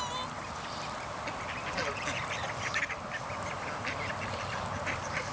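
Mallard ducks quacking, with wind rumbling on the microphone. A child's high voice rises briefly at the very start.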